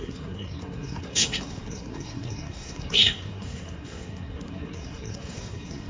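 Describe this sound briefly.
Budgerigars chirping in short, scattered calls.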